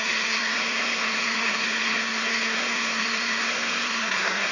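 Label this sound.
blender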